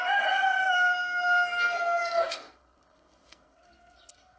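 A rooster crowing: one long, loud crow of nearly three seconds, then a much fainter second crow about a second later.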